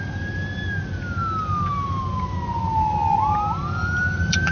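A faint siren wailing, its pitch sweeping slowly up and down: a long slow fall, then a quick rise again about three seconds in. A single faint click comes about four seconds in.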